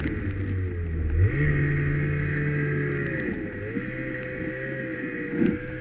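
Snowmobile engine running under the rider while ploughing through deep snow, its pitch dropping and climbing again several times as the throttle is eased and reopened.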